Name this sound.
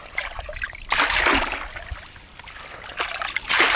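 net splashing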